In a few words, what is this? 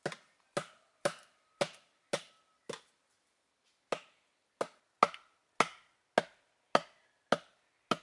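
chopping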